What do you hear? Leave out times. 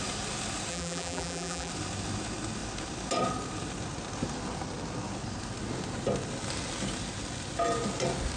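Chicken thighs sizzling on a hot grate over charcoal, with sharp metallic clinks of steel tongs against the grate as the pieces are turned and moved.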